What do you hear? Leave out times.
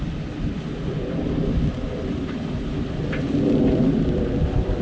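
Toyota Tundra pickup truck running as it slowly reverses a boat trailer across grass, heard under a loud low rumble of wind on the microphone.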